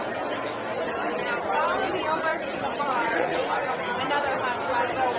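Crowd chatter: many people talking at once in a crowded restaurant hall. One nearer voice comes through more clearly in the middle.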